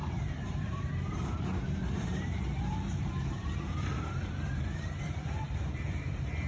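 Motorcycle engines rumbling loudly as they ride along the street, their pitch rising several times as they accelerate.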